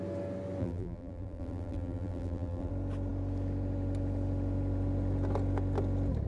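Ransomes Parkway 3 triple-cylinder ride-on mower's engine drops from working revs to idle about a second in, idles steadily, then is switched off near the end and runs down to a stop.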